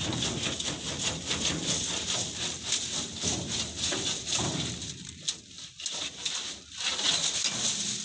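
Dry wheat straw and chaff rustling and crackling, with metal scraping, as a perforated steel sieve screen is slid out of a wheat thresher. The dense crackle thins out with short breaks from about halfway through.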